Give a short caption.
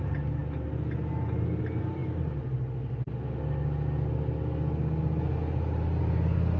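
Ford F-450 truck engine heard from inside the cab.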